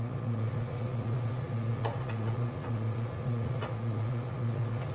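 A steady low machine hum runs throughout, with two light knocks of metal, about two seconds in and again near four seconds, as the chrome tube tiller handle is fitted to its mount on the mud motor.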